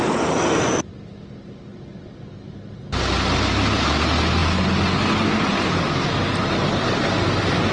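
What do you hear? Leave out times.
Street sound at crowded bus stops: large diesel buses running.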